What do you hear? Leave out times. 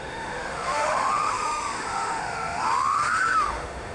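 Youbi XV-130 micro FPV quadcopter's four 1306 3600Kv brushless motors and props whining in flight.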